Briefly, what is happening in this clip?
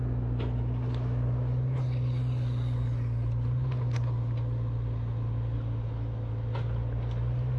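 A steady low mechanical hum throughout, with scattered short light clicks over it.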